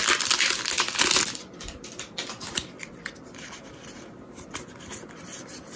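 Foil booster-pack wrapper of a Magic: The Gathering pack being torn open and crinkled for about the first second and a half. After that, faint ticks of the playing cards being handled and fanned.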